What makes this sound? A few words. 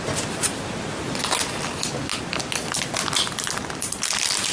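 card pack wrapper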